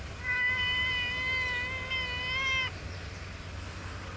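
A domestic cat meowing: one long meow of about two and a half seconds, starting about half a second in, held at a steady pitch and rising slightly just before it stops.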